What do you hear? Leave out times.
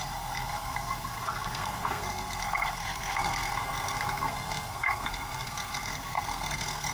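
Off-road vehicle crawling over a rough dirt trail, its engine running slow and steady under a faint whine.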